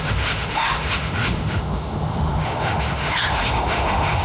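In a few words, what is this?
dog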